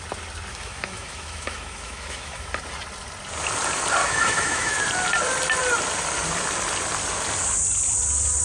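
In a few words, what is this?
rooster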